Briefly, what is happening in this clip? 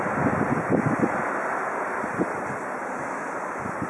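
Wind buffeting an outdoor microphone over a steady rush of noise.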